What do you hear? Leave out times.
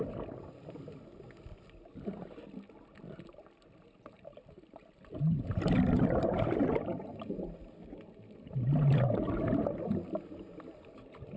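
Scuba diver's regulator breathing heard underwater.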